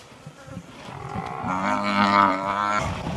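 A lion's drawn-out moaning call of a little over a second, wavering in pitch, starting about a second in and stopping sharply.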